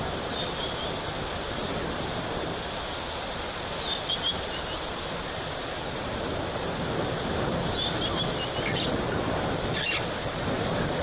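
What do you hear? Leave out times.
African bush ambience.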